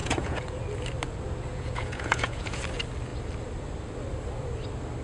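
A few light clicks from the 3D-printed pistol being handled and raised, over a faint wavering buzz.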